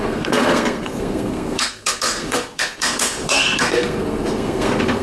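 A quick run of sharp knocks and clicks, about eight in two seconds, one of them with a short ringing clink.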